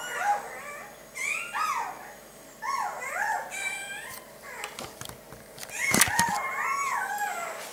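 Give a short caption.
Newborn puppy crying: short, high squeals that rise and fall, coming in repeated bouts through most of the clip.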